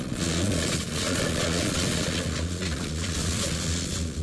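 Plastic bag and packing material rustling and crinkling as they are handled and pulled out of a cardboard box, in uneven surges.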